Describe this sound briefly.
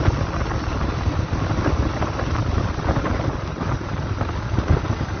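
Wind rushing and buffeting over the microphone of a moving motorcycle, with the Bajaj Pulsar 150's single-cylinder engine running underneath at a steady cruise.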